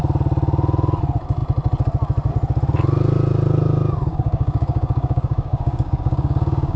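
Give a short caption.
Yamaha R15 sport motorcycle's single-cylinder four-stroke engine running at low speed while the bike is ridden slowly.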